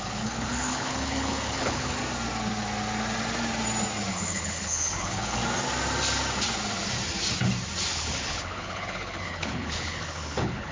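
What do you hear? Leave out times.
Front-loading garbage truck with a Curotto-Can automated arm.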